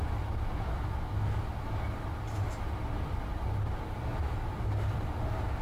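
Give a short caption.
Marine Liner electric train running at speed across a steel truss bridge, heard from inside the passenger car: a steady, deep rumble with no breaks.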